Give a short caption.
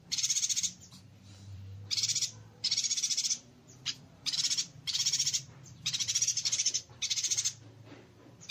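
Yuhina singing in its 'konslet' style.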